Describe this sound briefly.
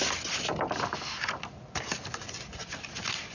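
Sheets of drawing paper being handled and shuffled: irregular rustling and crinkling with scrapes as sheets slide over one another, broken by a few short pauses.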